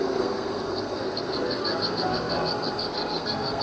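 A small bird's rapid trill: short high chirps repeated evenly, about six a second, starting about a second in.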